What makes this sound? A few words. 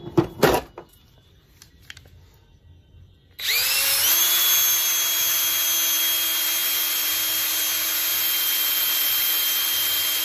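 drill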